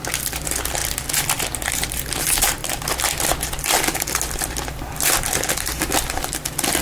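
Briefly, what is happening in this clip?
Plastic-foil wrappers of football trading-card packs being torn open and crinkled by hand: a long run of irregular crackling and tearing.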